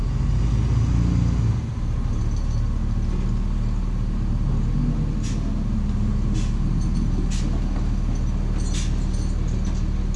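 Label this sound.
tow truck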